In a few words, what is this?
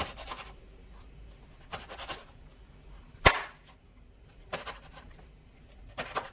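knife cutting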